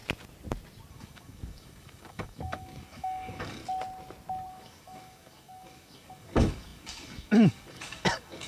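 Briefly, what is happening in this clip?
A pickup truck door shutting with a loud thump.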